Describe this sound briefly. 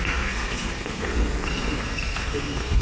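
Badminton rally: rackets strike the shuttlecock in sharp, irregularly spaced cracks, about five in all, with short squeaks of court shoes on the floor.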